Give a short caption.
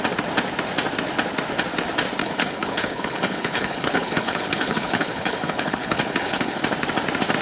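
Railroad motorcar (speeder) engines idling.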